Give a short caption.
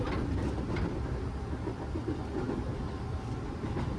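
Interior running noise of a 205 series 3100 subseries electric train: a steady rumble of wheels on the rails and the traction motors, with the clatter of wheels over rail joints a few times.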